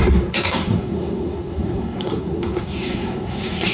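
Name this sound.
spatula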